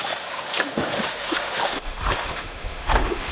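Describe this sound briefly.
Hands splashing and sloshing among stones in a shallow stream, with water trickling over the rocks.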